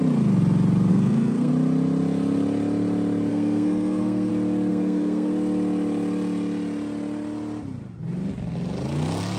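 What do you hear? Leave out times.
Pickup truck engine revving hard and held near full throttle during a burnout, the revs dropping sharply and climbing back several times.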